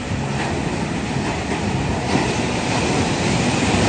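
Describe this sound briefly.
Sea surf breaking and washing up a sandy beach, a steady rushing noise.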